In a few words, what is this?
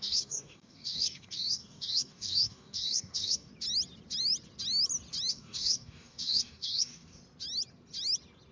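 sunbird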